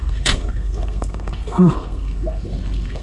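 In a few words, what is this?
fishing lure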